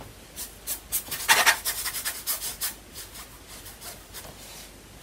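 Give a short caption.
Paintbrush strokes on stretched canvas.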